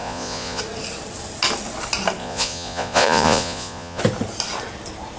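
A steel spoon scraping and clinking against the inside of a stainless steel pot while stirring sugar into milk, in irregular knocks with the loudest cluster a little past halfway.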